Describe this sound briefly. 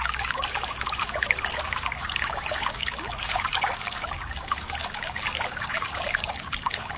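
Steady trickling and splashing of running water, like a small stream, with no break.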